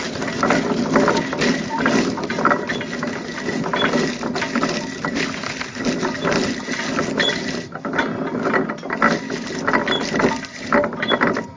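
Stainless steel fruit crusher's pin rotor smashing apples: a dense, continuous clatter and crunch of fruit being struck and thrown against the steel hopper. It dies down near the end as the hopper empties.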